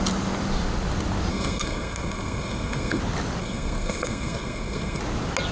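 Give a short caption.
Hobby knife blade cutting into a wooden walking stick and lifting off small chips.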